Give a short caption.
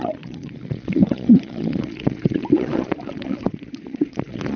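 Muffled underwater sound of moving water picked up by a submerged camera: a low, uneven rumble and gurgle with scattered clicks and knocks.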